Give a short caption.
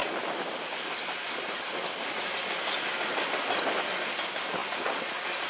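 Covered hopper cars of a potash freight train rolling past on steel wheels: a steady rumble and clatter of wheels over the rails.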